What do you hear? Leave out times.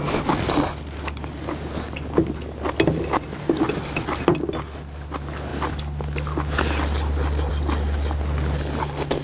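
Mukbang eating sounds: noodles being slurped and food chewed, with chopsticks and spoons clicking and scraping against ceramic bowls, over a steady low rumble.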